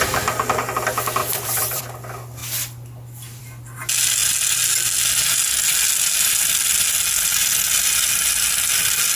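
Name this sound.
gas torch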